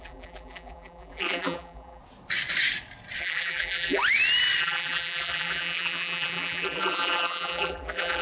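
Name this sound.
toy centipede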